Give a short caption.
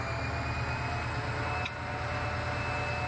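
Diesel-electric locomotive of Croatian Railways class 2044 running under power just ahead, hauling a passenger train: a loud, steady engine drone with a deep hum.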